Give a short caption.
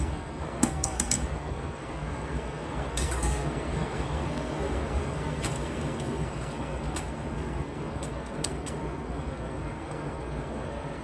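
A spoon stirring liquid in a metal pot on a stovetop, with a few sharp clinks of metal on metal over a steady low hum.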